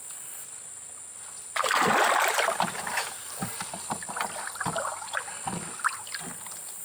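Water splashing beside a small boat: a sudden loud splash about two seconds in, then smaller swishes and knocks.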